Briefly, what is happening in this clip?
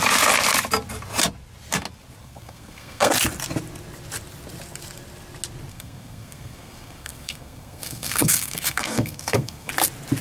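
Handling noises in a car interior.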